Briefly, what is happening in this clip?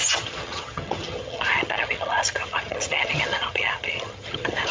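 Soft whispered speech, too quiet for words to be made out.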